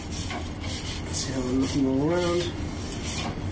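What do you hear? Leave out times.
Repeated scraping and rasping of a pizza peel working at the Ooni Koda 16 oven, over the steady low sound of its gas burner running.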